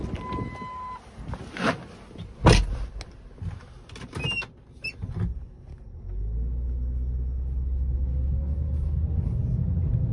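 Car door and cabin sounds: a short beep, knocks with a loud thump about three seconds in, and several clicks. About six seconds in, the 2007 Ford Edge's 3.5-litre V6 starts and settles into a steady idle.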